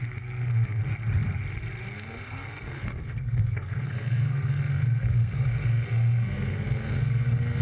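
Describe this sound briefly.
Demolition derby car engine running loud through open exhaust stacks, a steady low drone with repeated revving up and down.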